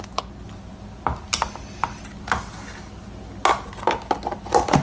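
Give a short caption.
Clear plastic food-storage container being handled: scattered sharp plastic clicks and knocks.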